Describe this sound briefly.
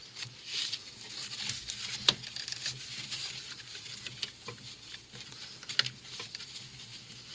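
Handling noise as a gloved hand feeds an auxiliary drive belt down past the engine: irregular rubbing, scuffing and light knocks of the belt and glove against engine parts and hoses.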